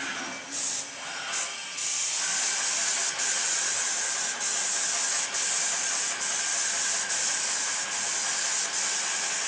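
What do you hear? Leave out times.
Hose-fed paint spray gun spraying coating onto a wall.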